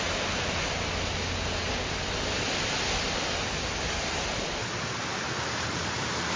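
Sea surf washing over shoreline rocks, a steady rushing hiss of breaking waves, cut off for an instant just after the start.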